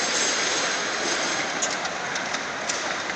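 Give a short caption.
5-inch-gauge ride-on miniature train rolling along its track, its wheels clicking over the rail joints.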